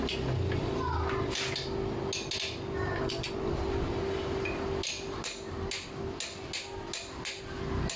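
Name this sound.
wrench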